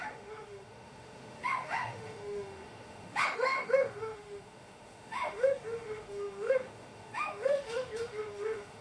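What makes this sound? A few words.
dog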